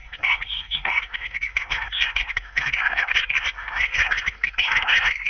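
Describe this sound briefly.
Female quail calling over and over in quick, harsh notes, with only brief pauses.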